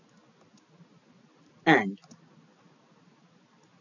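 A few faint computer keyboard keystrokes: a quick cluster of clicks in the first second and a single click near the end.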